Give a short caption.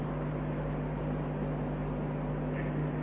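Steady low hum and hiss of the room and recording chain, with no speech.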